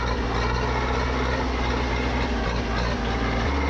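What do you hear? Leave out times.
Tractor diesel engine running steadily as the tractor works along a hop row with a mounted bine puller, tearing down hop bines.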